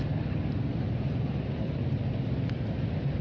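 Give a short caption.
Steady low rumble of outdoor background noise, with a couple of faint clicks.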